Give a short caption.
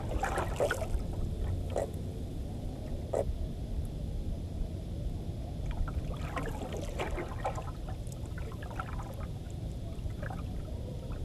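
Wind and water around a small fishing boat at sea: a steady low rumble with scattered light knocks and short splashes.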